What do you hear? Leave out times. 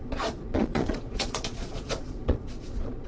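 Cellophane wrapping crinkling and tearing off a trading-card box.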